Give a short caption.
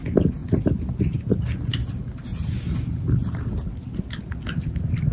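A cat mouthing and chewing at a person's fingers close to the microphone: faint, irregular wet clicks and chewing sounds over a low steady rumble.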